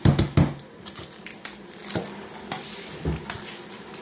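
A Dairy Milk chocolate bar being snapped into pieces inside its wrapper: a few sharp snaps and knocks in the first second, then scattered crackling and crinkling of the wrapper.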